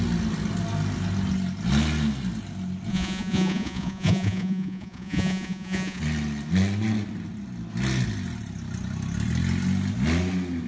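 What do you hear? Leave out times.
Porsche 997 GT3's flat-six engine free-revving with the car standing still, through a Fi Exhaust catless pipe and valved cat-back muffler with dual tips.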